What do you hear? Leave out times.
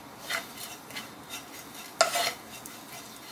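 Spatula knocking and scraping against a frying pan while stirring small dried anchovies, in scattered clusters of sharp clicks and taps.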